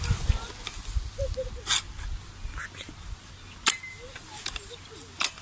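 Hands handling parts and items in a foam-lined hard plastic case: small knocks and rustles, with two sharp, loud clicks about three and a half seconds in and again about a second and a half later.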